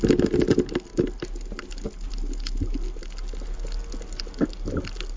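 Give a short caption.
Underwater bubbling and irregular knocks and clicks.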